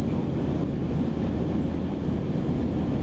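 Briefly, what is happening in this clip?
Steady cabin noise of a jet airliner in flight: an even, low roar of engines and rushing air heard from inside the cabin by the wing.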